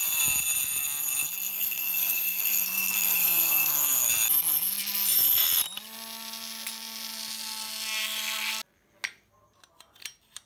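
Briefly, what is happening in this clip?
Handheld rotary tool (mini grinder) with a small cutting disc running and cutting into a fan's metal motor housing to trim away the bushing seat.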